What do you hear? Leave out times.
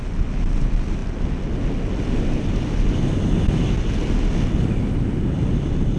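Wind rushing over an action camera's microphone in tandem paraglider flight: a loud, steady, low buffeting.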